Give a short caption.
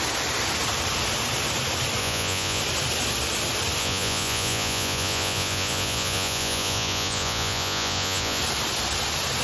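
Man-made waterfall pouring over rockwork.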